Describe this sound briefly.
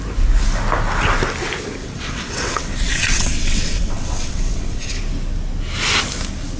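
Norwegian Forest Cat biting and pawing at a small fabric catnip toy: scratchy rustling and soft crunching in several short bouts.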